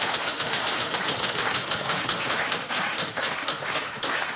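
Game-show prize wheel spinning, its pointer clicking rapidly against the metal pegs on the rim. The clicks slow steadily as the wheel coasts down.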